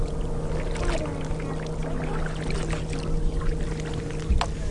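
Kayak paddles dipping and splashing in the water as the kayak moves off, with a low wind rumble on the microphone and a steady low hum underneath. A sharper splash or knock comes about four and a half seconds in.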